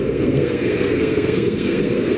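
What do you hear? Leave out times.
Dirt bike engine running steadily up close, with other motorcycle engines around it.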